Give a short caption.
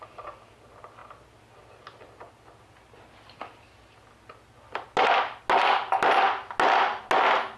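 Hammer driving a fitting into a wooden toboggan crossbar: a few light knocks and tool handling.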